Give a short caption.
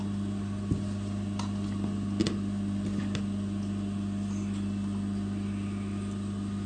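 Free-motion embroidery sewing machine stitching in bursts.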